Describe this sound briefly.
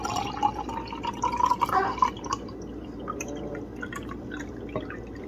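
Juice pouring into a glass jar.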